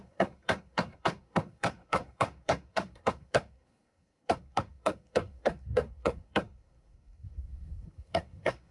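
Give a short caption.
Sharp blows of a hand tool on bamboo. Scattered, lighter strikes come first.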